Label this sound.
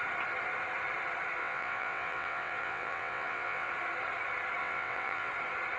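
tap water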